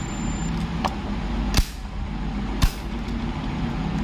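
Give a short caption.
Sharp clicks, six of them at irregular intervals, over a steady background hum, as multimeter probes are set against the terminals of an opened moulded case circuit breaker during a continuity check.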